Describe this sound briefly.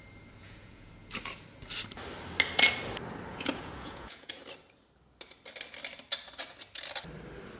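Pencil lead scratching back and forth on paper laid over an embossed metal piece, taking a rubbing of its pattern.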